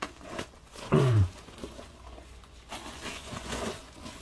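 Plastic shrink-wrap crinkling and tearing as a sealed vinyl LP is opened by hand, with a short low hum from a man's voice, falling in pitch, about a second in.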